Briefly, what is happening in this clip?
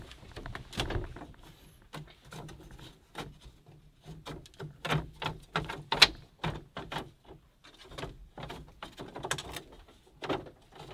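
Split bamboo slats clattering and knocking against one another and against the bamboo chair frame as they are laid across the seat and pressed down.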